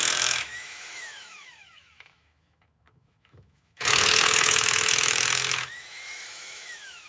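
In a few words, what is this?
impact wrench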